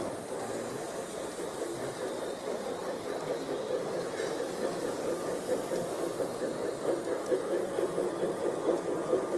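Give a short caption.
Model trains running along the layout track, a steady rolling rumble of small wheels on rail.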